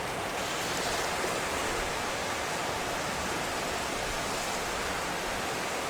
Soundscapes > Nature
WATRSurf-Gulf of Mexico Predawn at West Beach Pass, surf, herons, wind, 415AM QCF Gulf Shores Alabama Zoom F3 with Matched Rode M5
Predawn at West Beach Pass, Gulf Shores, Alabama - breaking surf, Gulf of Mexico, waves, heron, rushing water, 4:15AM.